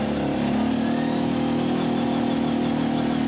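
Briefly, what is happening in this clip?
Side-by-side UTV engine running while driving over snow, its pitch rising and falling with the throttle.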